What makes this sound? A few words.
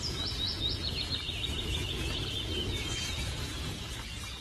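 birds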